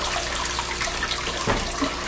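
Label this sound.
draining liquid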